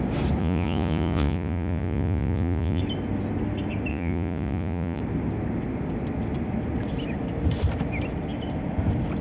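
Fishing net being handled and a fish worked out of its mesh, with faint rustling and scattered small clicks and knocks: a sharp click about one and a half seconds in and two soft thumps about seven and a half seconds in.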